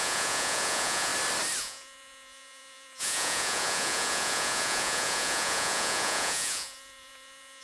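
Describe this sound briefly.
Electric drill boring holes through steel hinge plate.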